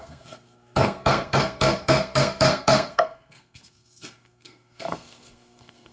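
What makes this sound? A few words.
hammer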